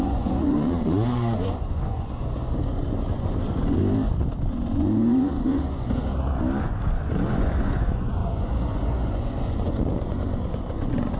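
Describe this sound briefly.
Off-road motorcycle engine revving up and down over and over as the rider accelerates and backs off along a rough dirt trail, with wind noise on the microphone.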